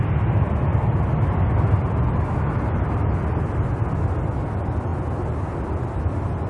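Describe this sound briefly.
Twin rear-mounted turbofans of a Bombardier Challenger 350 business jet on its takeoff roll: a low, steady jet rumble that slowly fades as the aircraft moves away down the runway.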